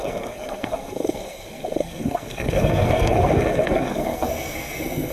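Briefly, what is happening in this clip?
Scuba diver's breathing heard underwater through the regulator: a steady underwater wash with two loud gurgling surges of exhaled bubbles.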